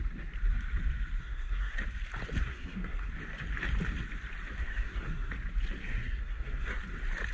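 Choppy sea water lapping and splashing against the hull of a small drifting boat, with wind rumbling on the microphone.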